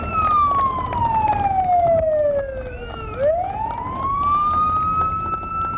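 Fire truck siren wailing: its pitch holds high, falls slowly for about three seconds, then winds quickly back up and holds high again.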